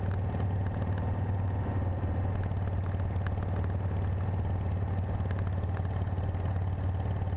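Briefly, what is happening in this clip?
Harley-Davidson Sportster 883's air-cooled V-twin engine running steadily as the bike rides along.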